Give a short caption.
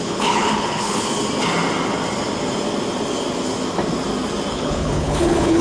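Square pipe roll forming machine running, its gearbox-driven roller stations forming steel strip: a steady mechanical running noise with faint whining tones.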